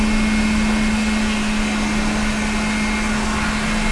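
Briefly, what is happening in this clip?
SMD hot air rework station blowing hot air continuously onto a laptop graphics chip to reflow it: a steady fan hiss with a constant low hum and a fainter high whine.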